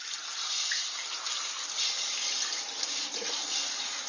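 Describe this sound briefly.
Hands patting panko breadcrumbs onto pork cutlets in a plastic container: a quick run of rustling pats.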